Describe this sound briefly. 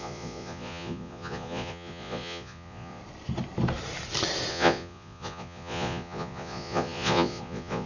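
Plastic construction-toy parts clicking and knocking as hands handle spools and figures on a pegboard: a string of irregular light clicks.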